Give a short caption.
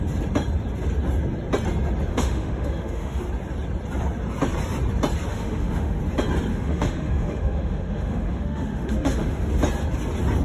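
Freight train of open-top gondola wagons rolling past close by: a steady rumble of steel wheels on rail, dotted throughout with sharp clicks and knocks from the wheels and running gear.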